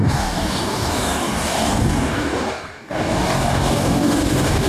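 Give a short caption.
Lorries on the road.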